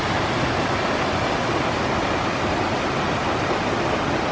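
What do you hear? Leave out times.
Rushing water of a rocky mountain creek and its small cascades, a steady hiss.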